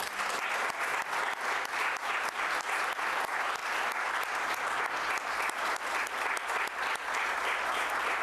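A congregation applauding: dense, steady clapping from many people that starts suddenly and keeps up without letting off.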